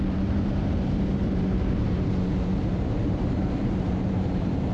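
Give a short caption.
Jet ski engine running at cruising speed, with water rushing and splashing off the hull and wind on the microphone.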